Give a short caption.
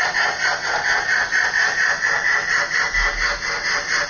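H0-scale model freight train rolling along the track, a steady rhythmic clatter of wheels running over the track.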